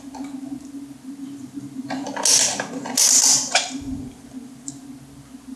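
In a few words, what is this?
multimeter switch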